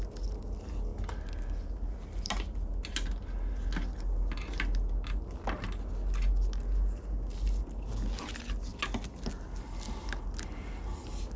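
Yamaha Banshee wiring harness being handled close to the microphone: irregular clicks, crackles and rustles of plastic-insulated wires and connectors rubbing and knocking together, over a steady low rumble.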